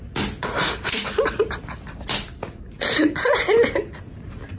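Two sharp smacks about two seconds apart, each followed by short bursts of stifled laughter.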